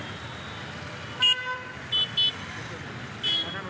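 Street traffic with vehicle horns honking: one longer horn about one and a half seconds in, two short toots soon after, and another horn near the end, over the steady noise of passing vehicles.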